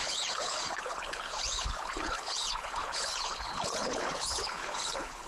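Shallow river current rippling and gurgling close by, a steady wash of water, with short high chirps repeating over it and a brief louder swirl of water about four seconds in.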